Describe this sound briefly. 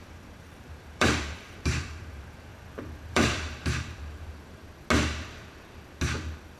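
Fireworks going off.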